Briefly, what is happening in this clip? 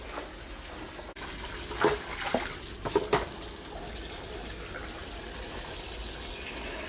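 Water running and splashing as it is poured from a plastic dipper over muddy legs and feet into a basin, with a steady wash of flowing water.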